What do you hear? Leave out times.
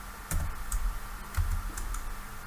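Typing on a computer keyboard: irregular runs of keystrokes with short pauses between them, over a faint steady hum.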